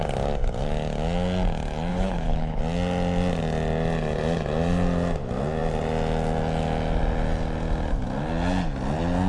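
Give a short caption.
3D aerobatic RC model airplane's motor and propeller, hanging on the prop: the pitch swoops up and down in quick throttle bursts again and again to hold the hover.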